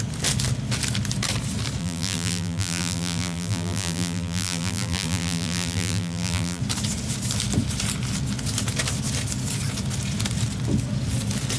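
Foil trading-card pack wrappers crinkling as they are handled, in scattered small crackles over a steady low hum.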